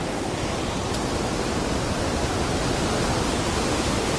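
Surf breaking and washing up a cobble beach: a steady, loud rush of noise.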